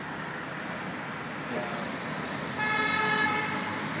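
Street traffic noise, with a car horn sounding once for under a second about three seconds in.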